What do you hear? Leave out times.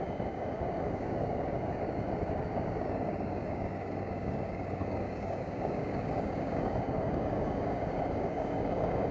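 Wind buffeting the built-in microphone of a cheap helmet-mounted action camera on a moving 2012 KTM 990 SMT.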